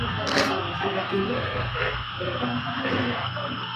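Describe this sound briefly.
Muffled, indistinct voices under a steady hiss.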